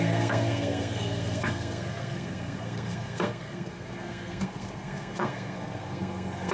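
Kitchen knife slicing garlic cloves on a wooden cutting board: about six sharp knocks of the blade on the board, a second or so apart, over a faint low hum.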